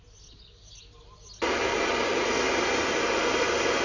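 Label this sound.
blowtorch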